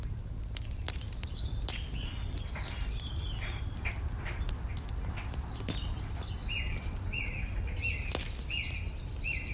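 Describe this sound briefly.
Birds chirping in short repeated phrases over a steady low rumble, with scattered sharp clicks.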